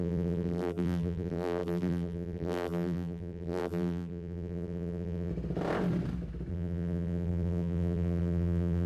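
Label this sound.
motorcycle engine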